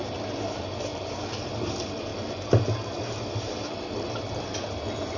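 Spice masala with peanut paste simmering in an aluminium pot on a gas stove: a steady soft bubbling hiss, with a single knock of the metal spoon against the pot about two and a half seconds in.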